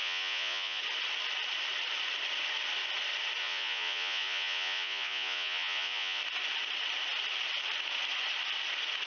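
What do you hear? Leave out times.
Homemade bandsaw sawmill cutting lengthwise through a log. The engine-driven band blade makes a steady, loud, hissing sawing sound as the head moves along.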